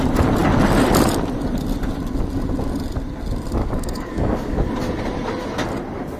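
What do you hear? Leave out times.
Bolliger & Mabillard floorless coaster train running on its steel track.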